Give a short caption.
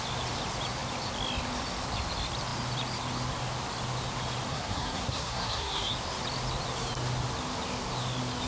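Meadow ambience: a low steady hum that fades in and out, with faint bird chirps.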